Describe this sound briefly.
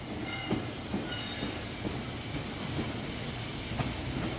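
JR Freight EF210 electric locomotive moving through the yard.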